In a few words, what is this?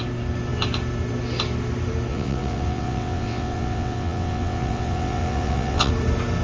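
potter's wheel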